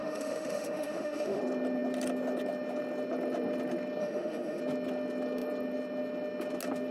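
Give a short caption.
Charcoal pencil scratching on paper in quick shading and hatching strokes, over a steady low hum.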